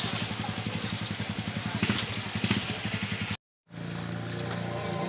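Motorcycle engine idling with a fast, even putter. It breaks off abruptly about three and a half seconds in, and a steadier low hum follows.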